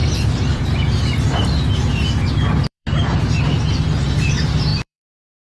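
Many short, high bird chirps and tweets from a mix of caged birds over a steady low hum, with a brief dropout just before three seconds; the sound cuts off to silence about five seconds in.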